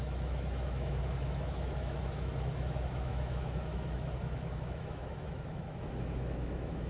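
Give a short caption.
Subway crane train's diesel work locomotive and cars rolling past.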